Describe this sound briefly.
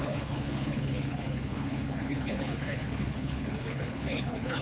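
Busy city street traffic: a steady low rumble of vehicles with people talking.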